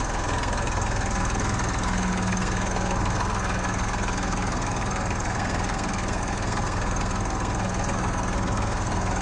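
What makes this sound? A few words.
tractor engine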